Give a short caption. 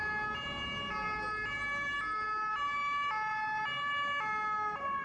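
French Police Nationale two-tone siren ('deux tons') on a responding police car, its two notes alternating steadily, heard over city traffic.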